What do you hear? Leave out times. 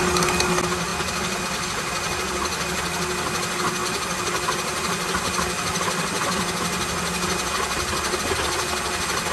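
KitchenAid Professional 6000 HD stand mixer motor running at high speed, its beater churning ground lamb and beef into a paste in the steel bowl.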